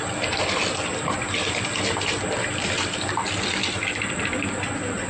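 Soaked rice poured from a bowl into a pot of boiling water: a steady watery rush and bubbling with many small ticks and patters as the grains drop in. A thin, steady high whine runs underneath.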